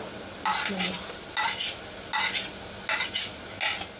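Onions and ginger-garlic paste frying in hot oil in an aluminium pressure cooker, sizzling as a metal spoon stirs them, with sharp clinks of the spoon against the pot a little more than once a second.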